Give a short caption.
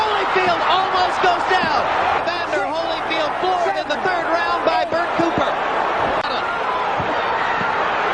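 Arena crowd shouting and roaring steadily during a close-range boxing exchange, with scattered dull thuds of punches landing.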